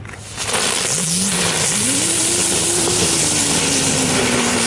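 A Category 1 ground firework burning on the ground, spraying sparks with a loud, steady hiss that starts about half a second in. Under the hiss a low tone rises and then slowly sinks.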